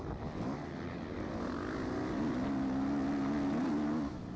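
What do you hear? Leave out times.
Motocross bike engine heard from the rider's helmet camera, revving up and down as the rider accelerates, shifts and slows around a dirt track.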